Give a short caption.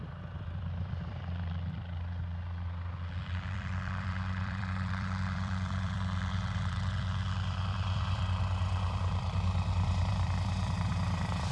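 Guimbal Cabri G2 helicopter flying toward and past, the beat of its rotor and the hum of its piston engine growing steadily louder as it nears.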